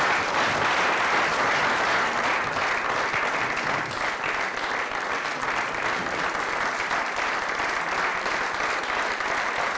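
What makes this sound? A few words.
audience applause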